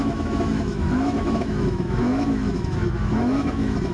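A SEAT Toledo's engine revved through its exhaust in short repeated blips, about once a second, each rising and falling in pitch, four in all.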